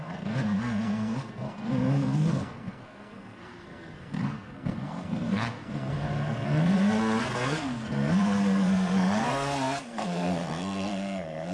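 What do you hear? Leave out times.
Motocross motorcycle engines revving up and dropping back as the bikes race round the track, their pitch rising and falling again and again.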